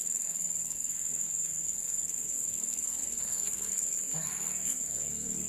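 Insects shrilling in one steady, unbroken high-pitched drone.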